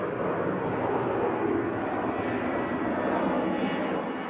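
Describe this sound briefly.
Aircraft flying past.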